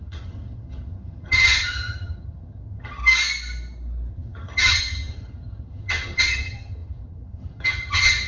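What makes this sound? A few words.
barbell plates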